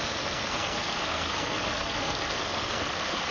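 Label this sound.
stream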